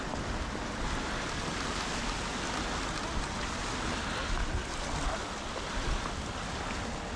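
Wind buffeting the microphone in gusts, over a steady wash of ocean waves.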